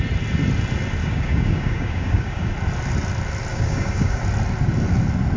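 Diesel engine of a loaded timber truck running as the truck creeps slowly forward, with a steady low rumble.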